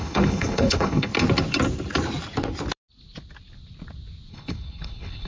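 Rapid, irregular clicks and knocks of rod, reel and boat gear being handled while a crappie is brought in. After a cut about halfway through, a steady high insect drone carries on, with a few faint clicks over it.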